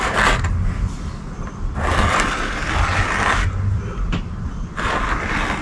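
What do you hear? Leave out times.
Pencil scratching on an 18-inch subwoofer cone, tracing around the dust cap to mark its glue line.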